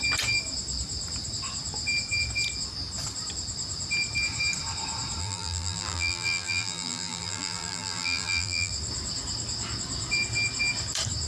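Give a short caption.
Insects trilling steadily at a high pitch.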